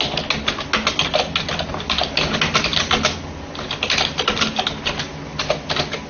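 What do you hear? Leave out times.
Typing on a computer keyboard: rapid, irregular key clicks, dense and uneven in pace, over a faint low hum. It begins a moment in, after a brief silence.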